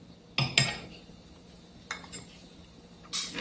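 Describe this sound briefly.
A metal fork clinking and knocking against a glass jar and a ceramic plate as fermented red cabbage is taken out: about a dozen separate short clinks.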